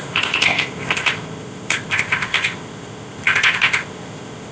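Computer keyboard typing: three short runs of quick keystrokes, with a faint steady hum underneath.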